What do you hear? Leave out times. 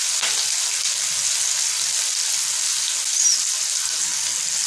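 Beef shami kababs shallow-frying in hot oil in a pan: a steady sizzle with a few faint pops.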